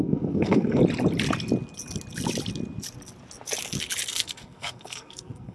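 Water sloshing and trickling around a kayak, then a run of small splashes, drips and clicks as a caught fish is handled and tossed back into the water.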